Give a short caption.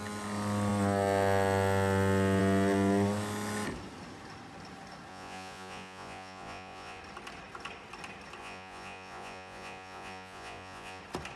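CNC knife cutting machine working on 40 mm hard EVA foam.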